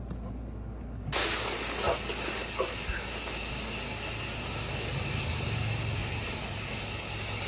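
Shower spray hissing steadily, played back from a phone voice recording, starting suddenly about a second in, with a faint steady high tone over it.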